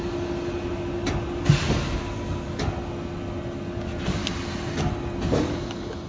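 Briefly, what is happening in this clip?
AWEA BM-1600 vertical machining center running with a steady hum, broken by a few sharp clicks and clunks.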